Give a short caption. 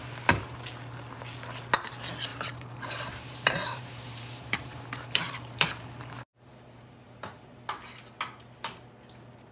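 Chicken pieces sizzling in red curry paste and coconut milk in a wok, stirred with a metal ladle that scrapes and clinks against the pan many times. A steady low hum runs underneath, and the sound drops out briefly several times.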